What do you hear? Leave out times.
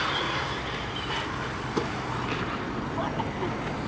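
Electric 1/8-scale RC buggies racing on a dirt track, their brushless motors whining and rising and falling in pitch as they accelerate and brake. A few sharp clacks come through, and a steady low hum runs underneath.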